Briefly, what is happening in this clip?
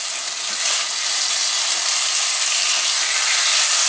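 Margarine and brown sugar sizzling in a nonstick pan as they melt into a glaze over medium-low heat, stirred with a silicone spatula.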